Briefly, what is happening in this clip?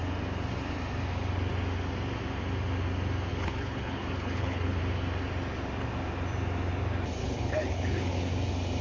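Steady low drone of an idling vehicle engine.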